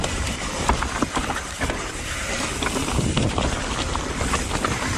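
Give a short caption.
Mountain bike descending a dirt forest trail at speed: wind rushing over the microphone, the tyres rolling over dirt and rocks, and many short knocks as the bike jolts over bumps.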